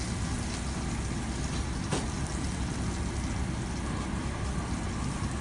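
Steady low rumble of a commercial kitchen's gas burner and ventilation, with clams, mussels and shrimp sizzling in a paella pan over the flame. A single light knock about two seconds in.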